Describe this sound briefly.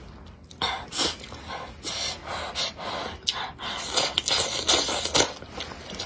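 A person eating close to the microphone: slurping and chewing hot, chili-oil-soaked dumplings, with breathy blowing and sharp breaths in between.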